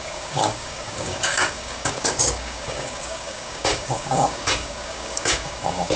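Steel grooming shears snipping through a Maltese's long coat: about a dozen scattered, sharp clicks and snips, the loudest about two seconds in.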